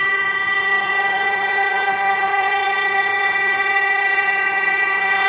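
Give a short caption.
VEM DS977 electric motor siren sounding a steady, level tone at full speed, the continuous test signal of a siren test.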